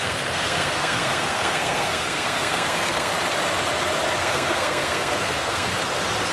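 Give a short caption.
About ten Plarail battery-powered toy trains running at once on plastic track: a dense, steady clatter of small motors and plastic wheels.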